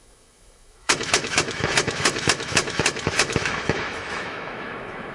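M2 .50 caliber heavy machine gun firing a burst of about ten rounds at about four shots a second, starting about half a second in. The reports echo away across the range after the last shot.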